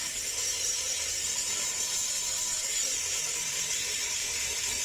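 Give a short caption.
Electric angle grinder with an abrasive disc grinding the rusty steel blade of an old meat cleaver.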